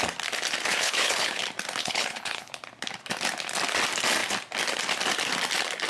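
Metallic foil blind bag crinkling and crackling loudly as hands tear it open and pull it apart, a dense run of sharp crackles with a brief lull about three seconds in.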